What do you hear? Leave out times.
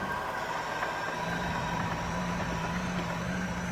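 Stock UAZ-469 jeep engine pulling steadily as the vehicle drives off over dry, dusty ground, getting gradually fainter.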